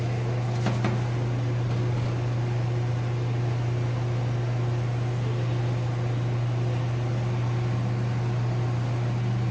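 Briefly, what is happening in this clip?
Steady low hum of a motor-driven machine running.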